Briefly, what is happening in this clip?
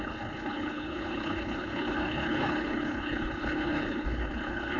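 A 1996 Yamaha Kodiak ATV's single-cylinder four-stroke engine running steadily as it rides along a trail.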